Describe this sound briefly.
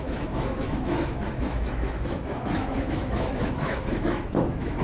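Toothbrush bristles scrubbing the circuit boards of desktop RAM modules wet with isopropyl alcohol: a soft, rhythmic scratching of quick back-and-forth strokes.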